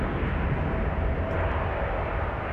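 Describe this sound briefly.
Boeing 787-10 Dreamliner's jet engines at take-off thrust during the take-off roll.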